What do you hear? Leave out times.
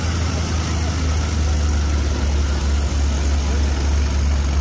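Small vintage single-engine propeller plane taxiing past, its piston engine running at a low idle as a steady, loud low drone.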